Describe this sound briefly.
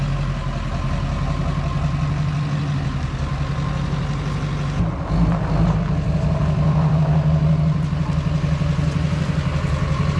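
LBZ Duramax 6.6-litre V8 turbodiesel in a pickup running steadily at low speed, a low, even engine hum throughout.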